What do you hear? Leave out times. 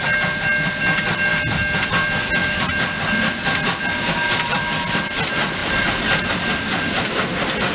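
Victorian Railways J class 2-8-0 steam locomotive J549 and its train passing.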